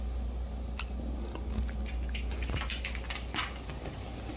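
Small dog chewing and mouthing a plush toy: scattered soft crackles and clicks, with a few sharper clicks about a second in and around three to three and a half seconds.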